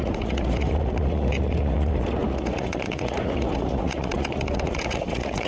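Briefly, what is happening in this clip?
Orbea Rallon mountain bike running fast downhill on a rough dirt and rock trail: tyres rumbling and crunching over leaves and stones, with constant clatter and rattling from the bike over the bumps.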